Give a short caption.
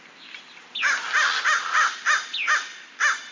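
Crows cawing in bouts of rapid, closely spaced caws.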